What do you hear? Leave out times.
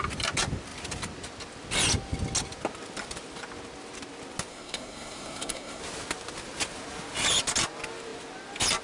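Scattered sharp clicks and knocks of wooden boards being handled and fitted against a raised bed's corner post.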